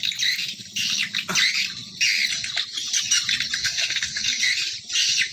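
Many small birds chirping and twittering in quick, short, high notes.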